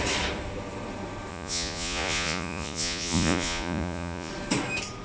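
Vertical plastic injection molding machine with its motor running, a steady hum, broken by several short hisses and a low clunk about three seconds in.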